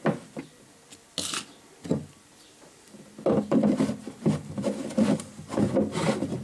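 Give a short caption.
Plastic ball valve being screwed by hand onto a plastic turbine jet holder. A few light handling knocks come first.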